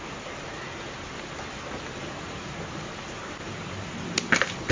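Steady background hiss, then about four and a half seconds in a quick cluster of three or four sharp clicks as hand wire strippers bite into and strip the insulation off a generator stator lead wire.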